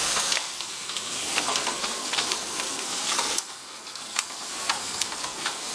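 Heavy rain and hail pouring down: a dense, steady hiss of rain with many sharp clicks of hailstones striking the ground and patio furniture. The hiss drops in level about three and a half seconds in, leaving the hail clicks more distinct.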